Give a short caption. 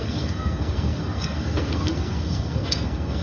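A metal spoon clinking against a ceramic bowl and a glass mug: a series of short, sharp, ringing clinks.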